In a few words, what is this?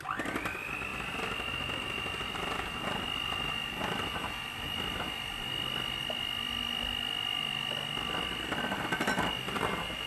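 hand mixer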